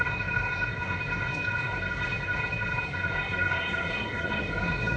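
Railroad grade-crossing warning bell ringing steadily while the crossing gates lift, over the low rumble of the freight train that has just passed.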